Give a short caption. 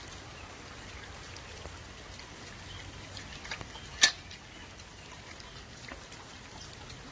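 Light rain pattering steadily.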